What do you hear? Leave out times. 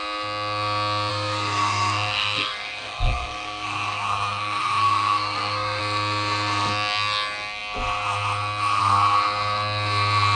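Electric clippers buzzing steadily as they shear the yarn pile of a tufted rug.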